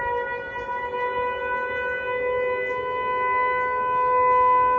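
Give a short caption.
Outdoor warning siren winding up to a steady wail, with two tones sounding at once.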